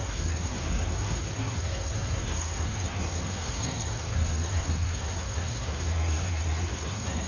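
Insects, crickets by their sound, trilling in a steady high-pitched drone, with a short run of about eight quick chirps about three seconds in, over a low rumble.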